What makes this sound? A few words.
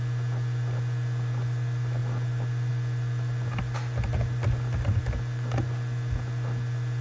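computer keyboard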